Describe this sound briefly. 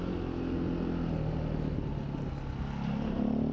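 Dirt bike engine running under load on a rough gravel track, its pitch climbing and falling several times as the rider opens and closes the throttle.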